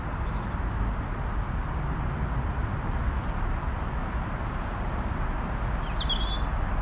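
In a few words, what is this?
robin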